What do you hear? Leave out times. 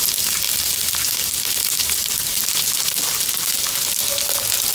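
Chicken wings sizzling in hot oil with garlic and ginger in a wok: a steady sizzle with frequent sharp pops.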